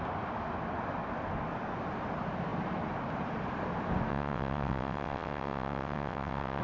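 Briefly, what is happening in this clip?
Embraer E175 jet airliner's twin turbofan engines during takeoff: a continuous jet rush.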